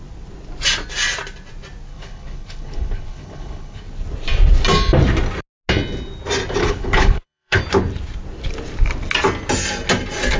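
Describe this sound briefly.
Tin snips cutting the thin sides of an aluminium LED-strip U-profile: irregular short metallic snips and crunches, with the profile rubbing and knocking as it is handled.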